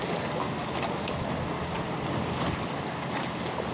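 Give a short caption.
Wind rushing over the microphone and choppy water splashing, a steady noise with scattered small slaps and ticks.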